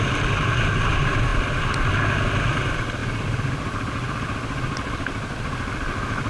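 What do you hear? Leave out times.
Honda XR400 dirt bike's four-stroke single-cylinder engine running steadily under way on a dirt trail, heard from a helmet-mounted camera.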